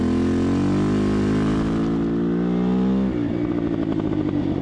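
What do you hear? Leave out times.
Kawasaki KFX400 quad's single-cylinder four-stroke engine pulling under throttle.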